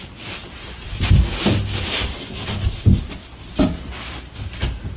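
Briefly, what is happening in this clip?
A few dull thumps with light scraping and rustling in between, from a sheet of drywall being handled and set against wooden wall studs.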